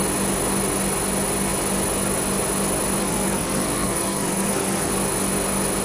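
Steady electrical hum and hiss with a thin high whine, unchanging and without distinct events.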